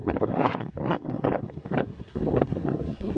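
Loud wind buffeting the microphone in uneven gusts.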